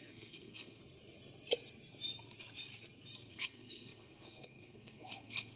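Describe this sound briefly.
Armoured suckermouth catfish being put into a steel stockpot of water: scattered light knocks, clicks and small splashes as the bony fish hit the pot and each other, over a steady faint high-pitched hum.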